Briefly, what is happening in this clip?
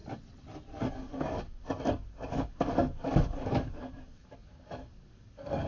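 A heavy concrete paving slab is dragged across a van's load floor, making rough grating scrapes and knocks.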